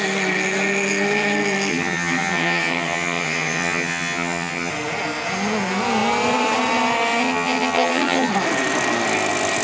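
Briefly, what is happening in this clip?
Small 26cc two-stroke petrol engine of a radio-controlled model powerboat running at high revs, its pitch rising and falling again and again as it is throttled up and down through runs and turns, with several short dips in pitch.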